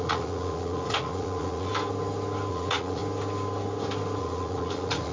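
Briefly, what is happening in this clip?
White Knight C38AW compact reversing tumble dryer running: a steady motor and drum hum, with light irregular clicks and taps as the load tumbles inside the drum.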